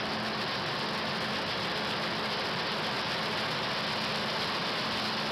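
5XZ-6 gravity separator running: its vibrating deck and blower make a loud, steady rush as palm kernels and shells rattle across the deck, over a steady hum that drops out briefly now and then.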